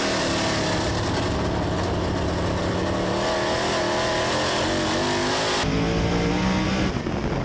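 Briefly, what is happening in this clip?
Dirt late model race car's V8 engine at racing speed, heard onboard: the engine note climbs.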